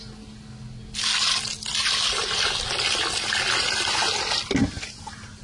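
Water poured into a metal kadhai of cut raw chicken for a second rinse, starting about half a second in and running steadily for several seconds. A single sharp knock comes near the end, followed by light splashing as hands work the chicken in the water.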